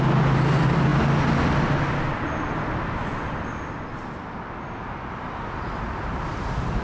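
Street traffic noise with a low vehicle engine hum that fades away about two seconds in, leaving a steady background rumble.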